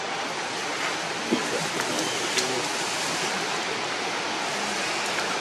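Steady outdoor background hiss, with a few faint clicks.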